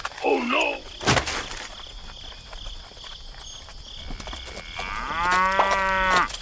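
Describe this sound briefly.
Cattle mooing.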